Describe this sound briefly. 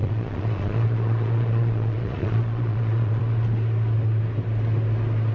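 Mazda MX-5 four-cylinder engine on individual throttle bodies, heard from inside the cabin while driving.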